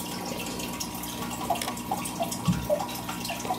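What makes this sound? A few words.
perler beads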